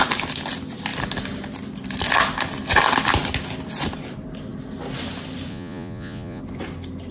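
Plastic wrapper of a trading-card cello pack being torn open and crinkled by hand, with a run of sharp crackles, loudest about two and three seconds in. It then settles into quiet rustling as the cards are slid out.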